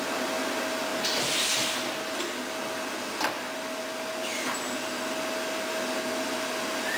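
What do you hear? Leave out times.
Mazak Integrex 200SY CNC turn-mill centre running: a steady mechanical whirr with a constant hum from the spindle and drives.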